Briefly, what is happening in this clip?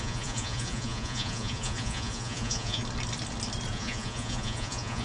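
Steady running water over a low steady hum, with faint, short high chirps from finches scattered throughout.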